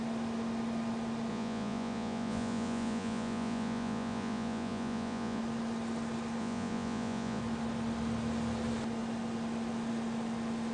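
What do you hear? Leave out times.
Steady machinery hum from heavy trucks working at a flood: a constant low drone under a wash of noise that does not change.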